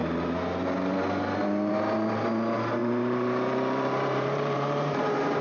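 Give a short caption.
Benda LFC 700 Pro motorcycle's V4 engine heard from the rider's seat.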